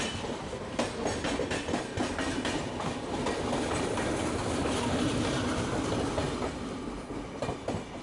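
A passenger express overtaking on the next track, close by, its coaches' wheels clattering over the rail joints in quick, loud clicks. The noise eases near the end as the last coach, a luggage brake and generator car, goes by.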